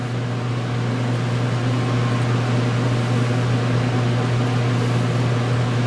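Steady fan hum: a constant low drone with an even hiss over it, unchanging throughout.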